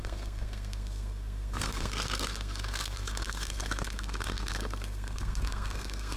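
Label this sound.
plastic bag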